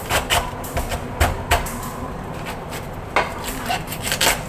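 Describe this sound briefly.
Chinese cleaver cutting a head of cabbage: irregular sharp knocks of the blade through the leaves onto the chopping board.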